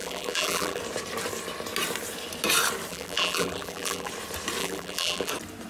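A spoon stirring thick chicken gravy in a pot, scraping against the pot in short, uneven strokes about once a second.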